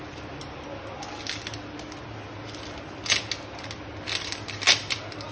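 A few light clicks and taps over a low steady hum, the sharpest about four and a half seconds in.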